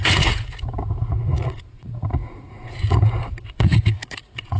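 Rustling of leafy brush and handling knocks as a handheld camera pushes through dense vegetation, over a steady low wind rumble on the microphone.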